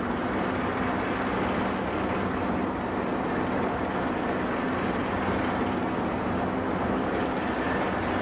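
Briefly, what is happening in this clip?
Ship machinery running: the destroyer's engines and its harbour tug's engine make a steady drone with a low hum underneath.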